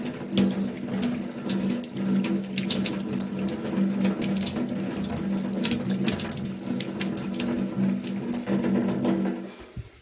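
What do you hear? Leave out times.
Kitchen tap turned on, water running into a stainless-steel sink and over a tomato as it is rinsed by hand. A steady low hum runs through the flow.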